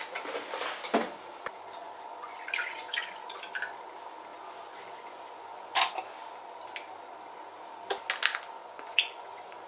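Kitchen handling sounds over a faint steady hum: scattered light clinks and knocks, then a louder rush of about a second near the end as sugar and potato starch are tipped into milk in a frying pan.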